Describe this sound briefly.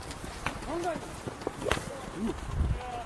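Men shouting and calling out across an open field during a horseback game, several short rising-and-falling shouts. After a sudden cut, a cow mooing in long, steady, low calls, with a couple of sharp knocks in between.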